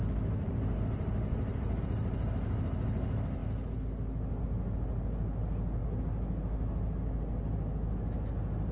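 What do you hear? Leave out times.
Small boat's motor running steadily while under way, with water rushing along the hull.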